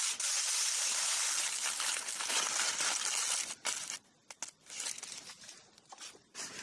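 Aluminium foil crinkling and crackling as it is folded and pressed into a parcel by hand. It is loud and continuous for about the first four seconds, then turns to softer, scattered crackles.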